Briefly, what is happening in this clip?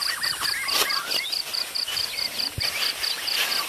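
Outdoor nature ambience: an insect chirps in a steady, even, rapid pulse, while birds call in quick, repeated chirping notes.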